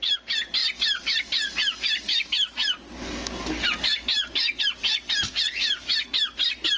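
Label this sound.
cockatiel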